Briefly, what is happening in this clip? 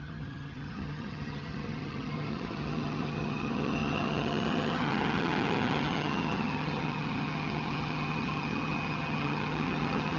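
Peterbilt 320 garbage truck with an Amrep elliptical body driving closer on the street.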